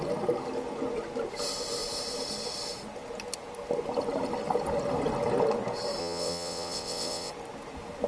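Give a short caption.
A scuba diver breathing through a regulator underwater.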